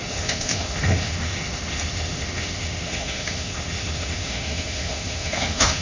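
Sofrito frying in oil in a cooking pot: a steady sizzling hiss, with a few light clicks just under half a second in and one sharp click about five and a half seconds in.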